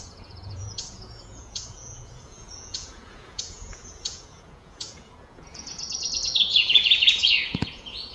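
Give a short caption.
A bird singing.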